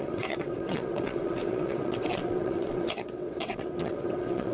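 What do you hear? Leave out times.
Serrated kitchen knife cutting cucumber slices into quarters on a wooden cutting board: a string of short, irregular knocks as the blade strikes the board, over a steady low hum.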